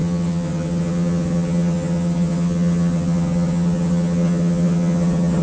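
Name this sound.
mains hum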